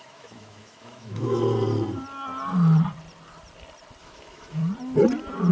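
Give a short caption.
Bengal tiger roaring: a few faint calls.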